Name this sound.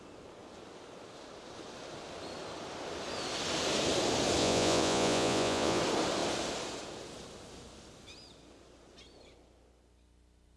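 applause, waves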